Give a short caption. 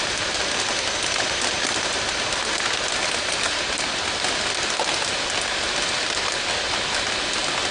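Dense, steady crackling of many connected plastic shopping bags, the thin plastic crinkling as the bags fill and empty with air.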